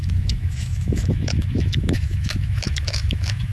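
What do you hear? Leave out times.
Wind rumbling on the microphone.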